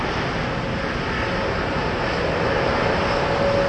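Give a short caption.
Airbus A350's Rolls-Royce Trent XWB jet engines.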